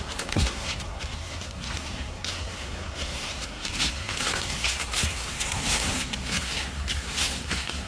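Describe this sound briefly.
Footsteps of a hiker walking through dry fallen leaves on a trail: an irregular run of soft crackling, rustling steps.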